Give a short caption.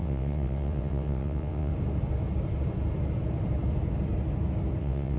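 Peterbilt 579 semi-truck driving: a steady low engine and road rumble, heard from inside the cab.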